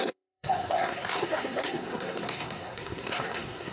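Several people talking at a distance, with scattered short clicks and crackles. The sound cuts out completely for a moment just after the start.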